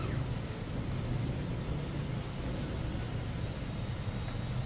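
Steady road traffic: cars and buses crawling along a rain-wet multi-lane city road, with a continuous low engine hum under the tyre noise.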